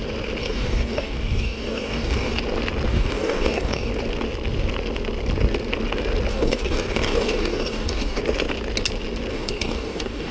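Mountain bike rolling down a loose gravel and dirt track: tyres crunching and crackling over small stones, with a steady low rumble and a few sharp clicks a little after halfway.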